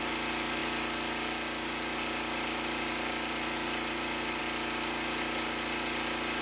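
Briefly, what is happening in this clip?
Gas-engine pressure washer running steadily.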